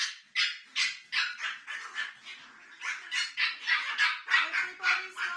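A small dog barking over and over in quick, sharp, high-pitched yaps, about three a second.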